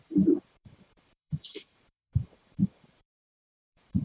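A computer mouse clicking faintly, one sharp press-and-release about one and a half seconds in, with a few soft low thumps around it.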